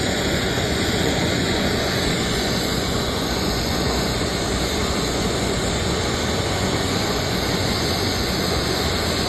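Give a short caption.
A steady, loud rushing noise with no pauses.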